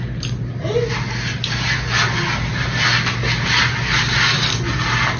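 Biting into and chewing a crispy, sauce-coated fried chicken wing close to the microphone: faint crackly crunching and mouth sounds, with a few sharp crunches.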